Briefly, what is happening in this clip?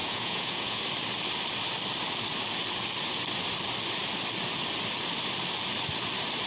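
Steady rush of whitewater spilling over the rocks of a river shoal.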